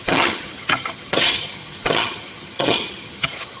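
Repeated chopping blows while a squirrel is being cleaned: about six sharp strikes, roughly one every two-thirds of a second, each followed by a brief rasp. The blows are the hacking needed when no sharp knife is used.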